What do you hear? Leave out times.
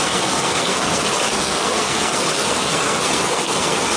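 Steady rainfall: an even hiss of rain that holds at one level throughout.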